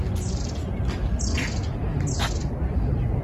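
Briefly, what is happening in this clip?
Small songbirds chirping: a run of short high notes, many sliding down in pitch.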